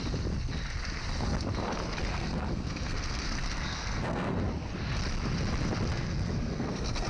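Heavy wind buffeting on the microphone of a camera riding along on a mountain bike descending a wet trail. Under it are the rumble of knobbly tyres and irregular knocks and rattles as the bike runs over bumps.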